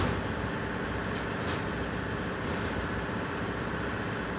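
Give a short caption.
EMD 16-645 diesel engines of GP38-2 locomotives idling steadily.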